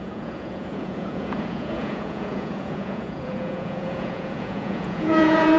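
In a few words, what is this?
train horn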